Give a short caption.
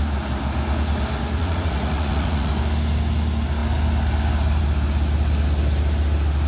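Highway traffic with heavy vehicles such as buses and trucks going by: a steady low engine drone over tyre and road noise.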